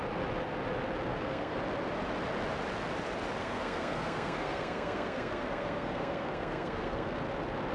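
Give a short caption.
Steady in-flight noise of a model ASW 15 sailplane, heard through a keychain camera riding on board: a constant loud rush of motor and airflow with one steady hum running through it.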